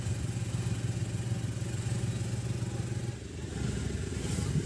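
Auto rickshaw engine running steadily under way, a low rumble heard from inside the vehicle, with a brief dip about three and a half seconds in.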